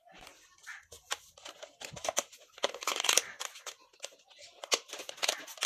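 Thin plastic drink bottles crinkling and crackling as they are handled and pressed together, with irregular sharp clicks that come thickest in the middle and again near the end.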